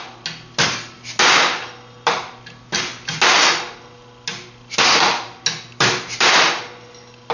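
Hand hammer striking a sheet-steel wheel-arch patch panel clamped over a wood-and-steel hammer form: about a dozen sharp, irregular blows, each with a short metallic ring. The blows are hammer-forming the thin bead detail along the wheel arch.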